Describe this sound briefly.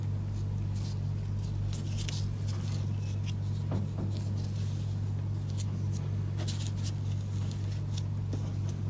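Hands tying a twine bow around a cardstock panel: faint rustling, scraping and light ticking of the twine and card, over a steady low hum.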